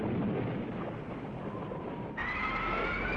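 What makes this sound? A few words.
monster roar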